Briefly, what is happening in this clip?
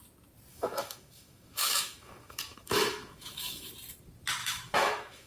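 Small clear plastic containers handled and tapped as loose sequin glitter is shaken out onto a tray of slime: a string of separate clicks, taps and short rustles.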